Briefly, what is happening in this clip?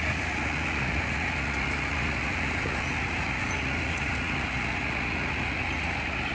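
Ford 4130 tractor's diesel engine running steadily.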